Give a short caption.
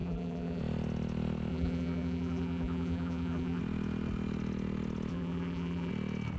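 Yamaha Aerox 155's single-cylinder four-stroke engine running through an F2Racing Hexagon Long stainless-steel aftermarket exhaust. It is held at raised revs with the pitch swinging up and down several times.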